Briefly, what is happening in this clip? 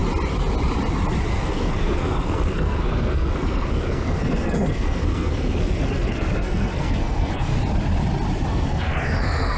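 A large waterfall in heavy flow, heard at close range: a loud, steady roar of plunging water.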